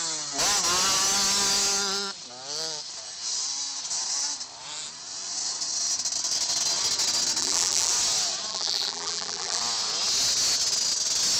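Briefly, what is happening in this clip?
KTM two-stroke motocross bikes running hard on sand, their engines revving up and down in repeated rising and falling wails as the riders accelerate and shift.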